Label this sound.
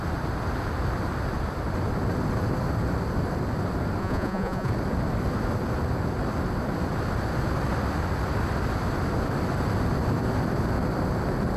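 RC airplane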